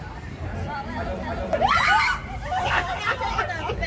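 Several people's voices chattering on a street, with one voice rising sharply into a loud cry about two seconds in.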